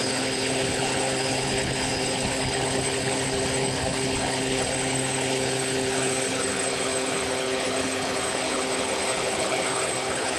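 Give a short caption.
DJI Phantom quadcopter's motors and propellers buzzing steadily, a whine made of several fixed pitches with a thin high tone above.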